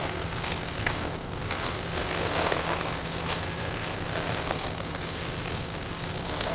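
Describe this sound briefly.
Kayak paddle strokes: the blades dipping into the lake.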